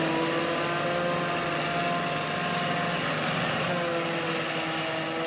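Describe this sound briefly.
A Sperry-New Holland 1880 Crop Cruiser forage harvester's Caterpillar V8 diesel running under load while chopping standing corn and blowing silage into a trailer, mixed with an International Harvester tractor's diesel engine pulling alongside.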